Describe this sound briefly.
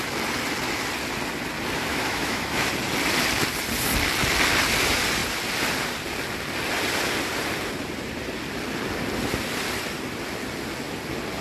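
Storm-force wind gusting against an ODC Mark 5 dome tent, heard from inside: the tent fabric flaps and shakes under a loud, constant rush, with gusts swelling several times.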